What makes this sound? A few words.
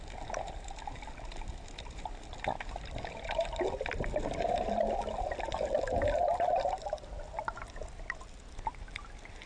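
underwater bubbles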